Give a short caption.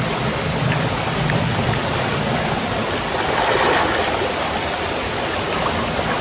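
Creek current rushing steadily over a shallow, broken-water run.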